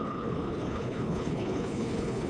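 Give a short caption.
New York City Subway R179 train pulling into a station and slowing to a stop: a steady rumble of wheels on rails.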